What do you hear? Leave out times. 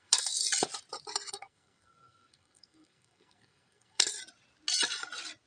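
A metal serving spoon scraping and clinking against a steel wok and stainless-steel bowls and plates as food is dished out.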